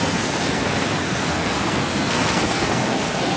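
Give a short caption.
Ocean surf breaking and washing up a sandy beach.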